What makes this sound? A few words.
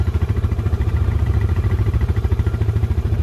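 vehicle engine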